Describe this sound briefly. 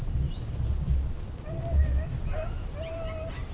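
Beagles baying on a rabbit's scent trail.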